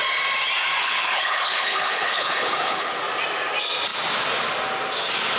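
Girls' volleyball rally: the ball struck with sharp slaps, several times over, shoes squeaking on the wooden gym floor, and players' and spectators' voices calling out, all echoing in the large hall.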